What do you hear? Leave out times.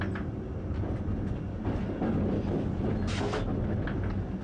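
Train running, heard from inside the driver's cab: a steady low rumble of wheels on rail, broken several times by short hissing bursts.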